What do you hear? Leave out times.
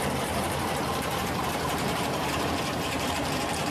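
Engine of a first-generation Chevrolet Camaro drag car idling steadily and loudly.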